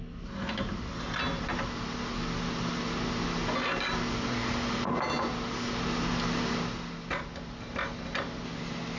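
Scattered metal clanks and knocks, about eight in all, as heavy metal parts are handled and shifted, over a steady machine hum.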